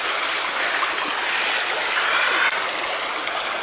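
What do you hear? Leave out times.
River water running steadily.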